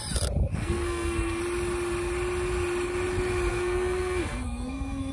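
Huina 1:14 scale RC excavator's small electric drive motors whining steadily as the boom and bucket lift a scoop of sand. The whine starts about half a second in and drops to a slightly lower pitch near the end.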